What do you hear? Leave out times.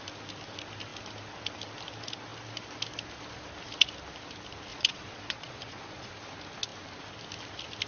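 Recorded rain.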